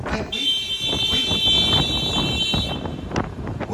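A steady high-pitched tone, like an alarm or a squealing brake, sounds for about two and a half seconds over the rumble of city street noise and wind on the microphone.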